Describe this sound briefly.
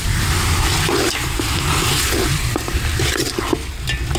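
Chicken pieces in spice paste frying in a large aluminium pot, a metal spoon scraping and clinking against the pot as the meat is stirred.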